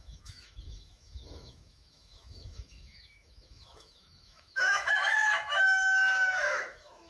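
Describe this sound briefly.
Chickens clucking on and off.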